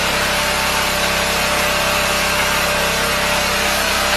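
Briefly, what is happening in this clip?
The engine of a 13-horsepower high-pressure drain jetter runs at a steady pitch under load while the jetter hose is worked into the drain, with a couple of faint ticks.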